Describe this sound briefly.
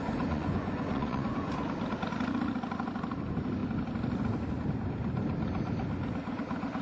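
2007 Kawasaki Vulcan Mean Streak 1600 SE's V-twin engine running under way, its exhaust pulsing steadily.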